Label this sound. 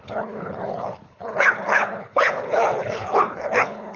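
dog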